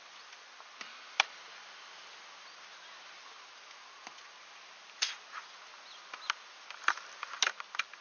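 Footsteps and walking sticks on the ground: scattered sharp taps and knocks, a couple early and a quick cluster in the last few seconds, over a faint steady hiss.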